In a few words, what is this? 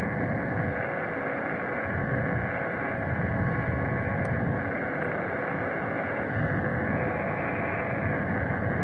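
vehicle motor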